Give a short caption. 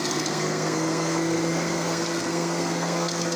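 Electric juicer's motor running steadily as fruit is juiced.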